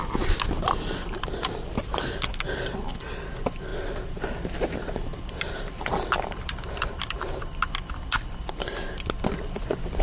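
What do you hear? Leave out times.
Close handling noise of camera equipment being fitted for night vision: an irregular run of clicks, scrapes and rustles.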